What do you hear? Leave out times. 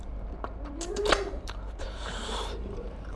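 Close-miked chewing and biting of mutton curry and rice: wet mouth sounds with many short sharp clicks, and a few longer breathy sounds.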